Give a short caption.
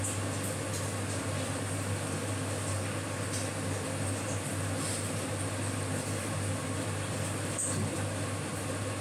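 Steady low machine hum, like a running fan or appliance, with a few light clicks and knocks.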